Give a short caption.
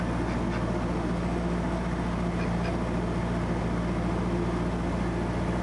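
A narrowboat's diesel engine running steadily under way, a constant low hum.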